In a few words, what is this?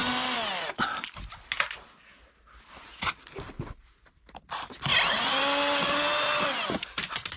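power drill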